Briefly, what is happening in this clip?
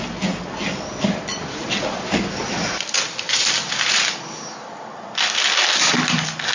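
Silicone spatula mixing crumbled cocoa biscuits with melted butter in a glass bowl: many small irregular scrapes and clicks.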